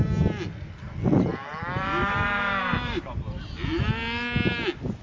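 Cattle mooing: three moos, a short one at the start, then two long drawn-out ones, with the middle moo the longest.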